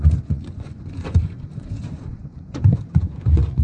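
Irregular dull thumps and knocks, four or five bunches, as a steelhead flops inside a rubber landing net set on a boat's metal deck.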